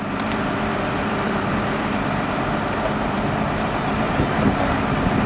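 Engine of an amphibious backhoe dredger running steadily, fading in at the start.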